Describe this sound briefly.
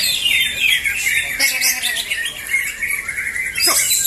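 Several caged green leafbirds (cucak hijau) singing against each other at once, a dense overlap of fast chattering and sweeping high notes.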